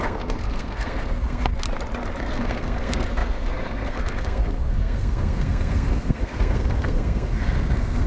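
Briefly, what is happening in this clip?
Mountain bike ridden at speed: heavy wind buffeting on the microphone over the rolling of the tyres on the trail.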